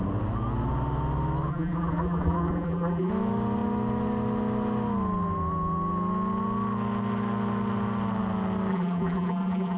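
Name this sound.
aircraft engine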